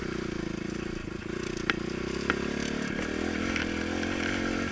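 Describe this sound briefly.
Dirt bike engine heard from on the bike, its pitch rising and falling as the throttle opens and closes while riding.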